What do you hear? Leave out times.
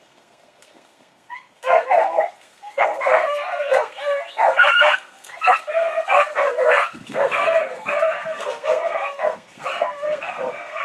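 Several rabbit dogs barking in full cry on a rabbit's trail.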